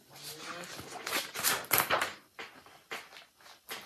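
Rustling and crinkling of a shiny plastic project bag being handled: a quick, irregular string of crackles.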